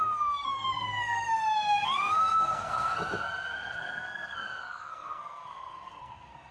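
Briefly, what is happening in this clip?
Police car sirens wailing, several at once and out of step, each rising and falling slowly. They get louder.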